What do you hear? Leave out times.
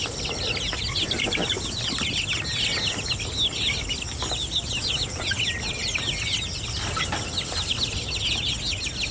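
A flock of young chickens peeping continuously, many short, high, falling cheeps overlapping one another.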